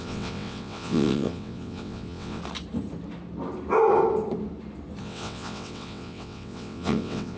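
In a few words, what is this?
dog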